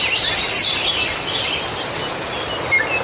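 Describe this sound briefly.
Forest ambience.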